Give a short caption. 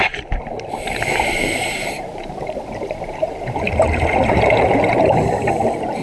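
Scuba breathing through a regulator underwater.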